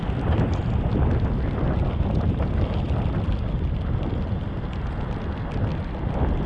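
Wind rushing over the microphone of a bicycle ride in the rain, a steady low rumble with scattered small ticks throughout.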